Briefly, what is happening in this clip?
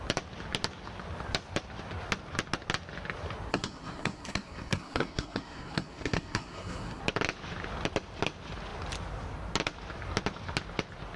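Aerial fireworks going off in quick succession: a rapid, irregular string of sharp bangs and pops from launches and bursting shells.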